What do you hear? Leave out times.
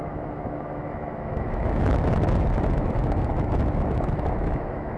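In-flight noise of a QuikGT450 flexwing microlight: heavy wind rush on the microphone over the steady drone of its engine.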